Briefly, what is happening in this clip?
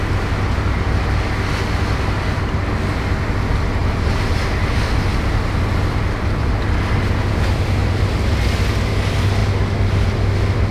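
Steady low drone of a boat's engine under way, with water rushing along the hull.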